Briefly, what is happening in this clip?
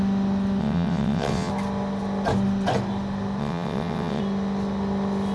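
Fly ash brick press's electric motor and hydraulic pump running with a steady hum.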